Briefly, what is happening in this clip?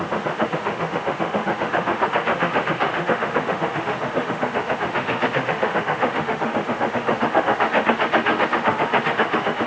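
A locomotive-hauled train running, a rapid, even pulsing beat that grows slowly louder.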